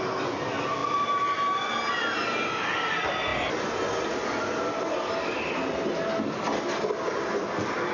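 Haunted-house soundtrack over loudspeakers: a loud, steady wash of noise with high screeching tones that glide up and down.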